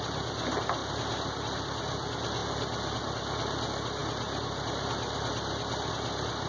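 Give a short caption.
Tractor engine idling steadily.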